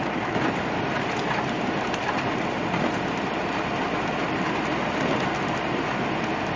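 Steady road noise of a semi truck driving on wet pavement, heard from inside the cab: the engine's drone mixed with the hiss of tyres on the wet road.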